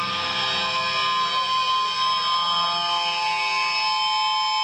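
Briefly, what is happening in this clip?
Electric guitar feedback from the amplifiers: several steady, high, ringing tones held without a break.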